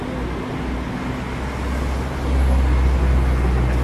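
City traffic rumbling, a steady low hum that swells as a vehicle goes by about two and a half seconds in.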